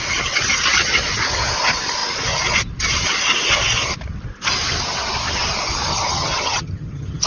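Aerosol mass air flow sensor cleaner hissing from a straw nozzle onto the sensor's element, in long sprays broken by three brief pauses, about three, four and seven seconds in.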